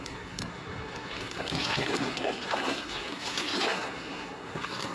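Creek water flowing steadily, then from about two seconds in irregular splashing and sloshing close by as a hooked trout is brought in to be netted, with a sharp splash at the very end.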